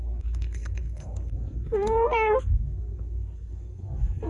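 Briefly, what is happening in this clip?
Pet cat meowing.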